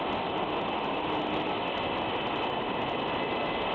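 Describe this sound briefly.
Mineral-water bottling line machinery running: a loud, steady industrial din with a few steady high whining tones over it.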